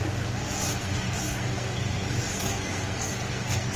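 Scissors making faint, scratchy snips through the layered cloth of a sewn pad as its seam allowance is trimmed, over a low steady hum.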